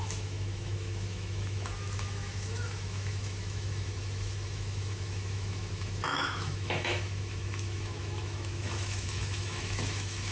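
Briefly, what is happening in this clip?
Julienned beetroot and carrot sizzling in a hot wok while a wooden spatula stirs and scrapes them around the pan.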